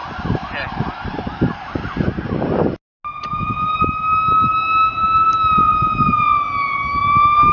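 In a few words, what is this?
siren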